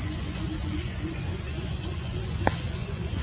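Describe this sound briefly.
Steady, high-pitched drone of a forest insect chorus, over a low rumble, with a few small clicks or snaps.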